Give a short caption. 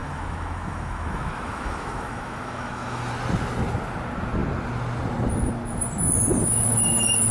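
City bus approaching, passing close and pulling away, its engine drone building and a rising whine climbing in pitch as it accelerates, over street traffic.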